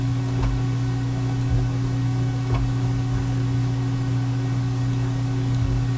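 Computer mouse clicking at irregular intervals of about a second, placing pen-tool anchor points, over a steady electrical hum.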